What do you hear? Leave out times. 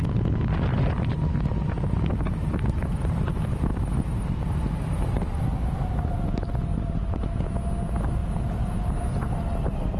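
Heavy wind rushing over the microphone as a homemade electric bike rides at speed, with the whine of its QS 5000 W hub motor riding on top.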